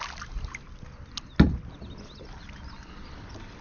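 Water splashing as a channel catfish is grabbed by hand and lifted out of the water beside a kayak, with a few faint knocks and one loud thump about one and a half seconds in.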